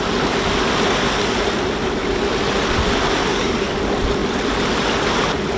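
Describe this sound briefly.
Water rushing and splashing along the hull of a sailing catamaran under way, a steady even wash with a constant low drone beneath it.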